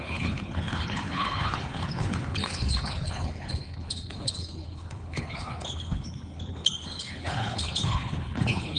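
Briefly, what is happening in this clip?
Basketball game play: the ball bouncing on a hardwood gym floor in frequent sharp knocks, mixed with voices calling out in the gym.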